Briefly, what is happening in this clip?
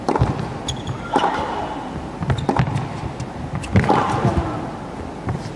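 Tennis rally on a hard court.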